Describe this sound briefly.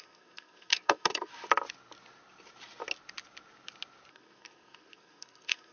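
Plastic pieces of a MoYu Weilong 3 speedcube clicking and clacking as the cube is taken apart by hand and its edge and corner pieces are pulled out and set down. The clicks come at irregular intervals.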